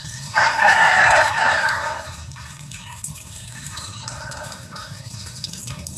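A rooster crowing once, loud, starting about half a second in and lasting about a second and a half, dropping in pitch at the end. A fainter, shorter call follows a few seconds later.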